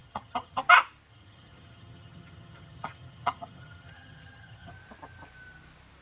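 Hens clucking in short, sharp calls, a quick run of them about half a second in being the loudest, with a few softer clucks later on.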